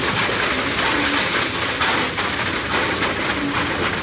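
Steady hiss of falling water drops spattering on wet pavement and inflatable plastic.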